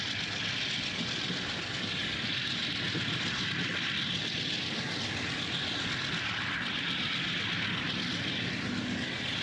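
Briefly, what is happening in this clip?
Diesel-electric locomotive engine running loudly and steadily, a constant heavy engine drone with no change in pitch or level.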